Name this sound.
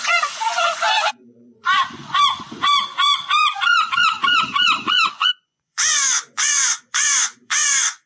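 swan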